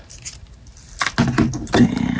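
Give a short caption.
Light clicks and scraping from hands handling small iPod parts and a precision screwdriver on a tabletop.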